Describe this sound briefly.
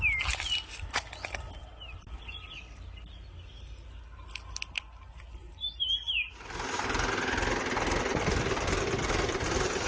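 Outdoor field ambience.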